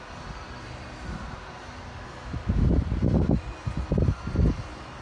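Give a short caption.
Irregular soft knocks and rubbing from a wooden half-hull model and a paper template being handled as the template is test-fitted, in clusters, over a steady low hum.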